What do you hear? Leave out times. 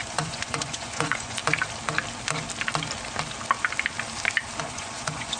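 Jalebi batter deep-frying in hot oil in a pan, sizzling with many sharp crackling pops as hot oil is ladled over it with a mesh strainer.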